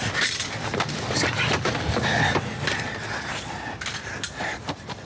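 Scuffling: clothes rustling and scraping against a car body, with many sharp clicks and small metallic clinks throughout.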